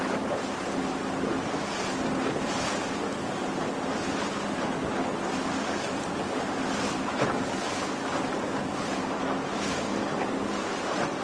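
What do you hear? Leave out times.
A small boat's motor running steadily under way, a low hum under the rush of water along the hull, with frequent short surges of splashing and wind buffeting the microphone.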